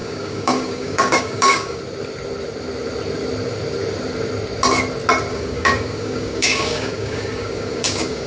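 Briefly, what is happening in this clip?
Metal spatula clinking and scraping against a metal kadai while stirring a simmering fish curry: a scattered series of sharp clinks.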